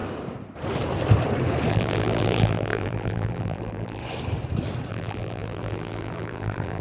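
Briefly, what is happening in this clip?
Sea surf breaking and washing over shoreline rocks, swelling and receding several times.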